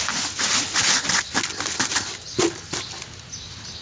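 Upturned container packed with wet, gritty charcoal-ash paste being tapped and worked loose, a run of sharp taps and knocks thickest about a second in, with a duller thump a little past halfway as it comes off the moulded mound.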